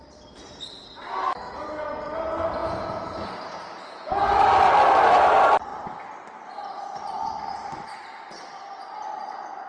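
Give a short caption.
Basketball dribbling on a gym floor, with players' shouts echoing in a large sports hall. There are several short loud bursts.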